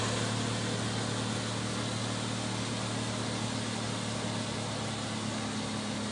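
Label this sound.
truck engine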